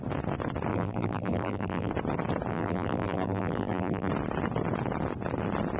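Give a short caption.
Wind buffeting the microphone of a motorcycle at road speed: a loud, dense rushing noise with constant gusty flutter, riding engine and road noise underneath.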